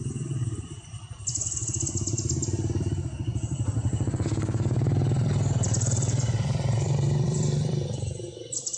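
A small engine running with a low, steady hum, growing louder to a peak and then dying away sharply about seven and a half seconds in. High buzzing insect trills come in three short bursts over it.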